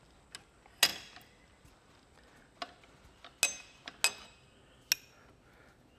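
About six sharp metallic clinks and knocks at irregular intervals, some ringing briefly, as the cast-iron steering pedestal housing is shifted and re-clamped in a steel bench vise.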